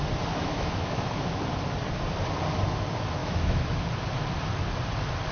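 Ocean surf breaking onto rocks in a cove: a steady rush of white water with a deep rumble underneath and no single wave crash standing out.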